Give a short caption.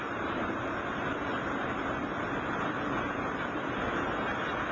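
Steady running noise of a diesel railcar heard from inside the cabin: engine and wheels on the rails, loud and even throughout.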